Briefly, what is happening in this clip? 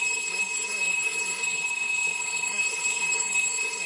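Einhell Pressito hybrid compressor running steadily, sucking the air out of an inflatable beach ball through its hose. It is an even motor hum with a steady high-pitched whine over it.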